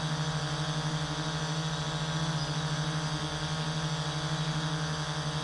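Hexacopter's six electric motors and 11-inch propellers humming steadily in a hover, heard close up from the camera mounted on its frame. The hum wavers slightly and evenly in loudness as the rotors beat against each other.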